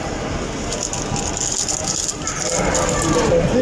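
Indistinct voices of people talking in a busy hall, with faint scattered clicks and rattles; a voice becomes clearer in the second half.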